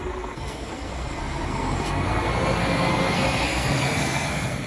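Mercedes-Benz Citaro diesel city bus pulling away from a stop, its engine and tyre noise growing a couple of seconds in, then easing off as it moves away.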